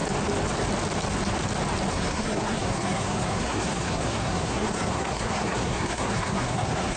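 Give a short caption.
Heavy rain falling steadily, a loud, even hiss with no breaks or separate claps.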